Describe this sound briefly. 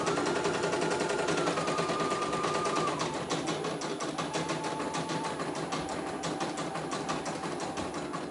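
CNY computerized embroidery machine stitching a test design: rapid, even needle strokes over a motor whine.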